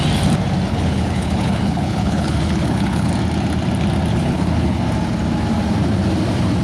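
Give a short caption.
Cruiser and touring motorcycles riding past on a city street among car traffic, their engines running loud and steady.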